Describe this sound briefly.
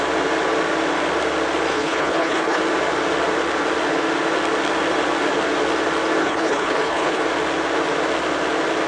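Tractor engine running steadily under way at road speed, heard close to its upright exhaust stack, with an even, unchanging note.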